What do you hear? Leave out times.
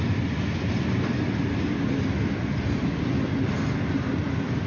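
Freight train of high-sided open wagons passing close by, a steady rumble of wheels on rail with quick, repeated clicks as the wheels cross rail joints.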